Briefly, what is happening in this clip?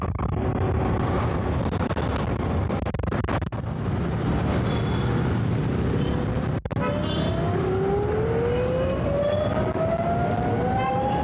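Ather 450 electric scooter riding in city traffic: steady loud wind and road noise.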